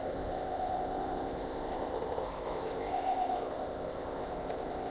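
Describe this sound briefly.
Sodi kart's engine at speed, heard from on board, its pitch rising and falling as the driver accelerates and lifts through the corners.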